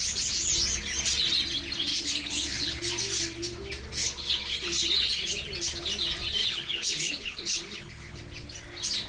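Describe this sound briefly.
A flock of budgerigars chattering and warbling together, a continuous mass of quick chirps that swells and eases in waves.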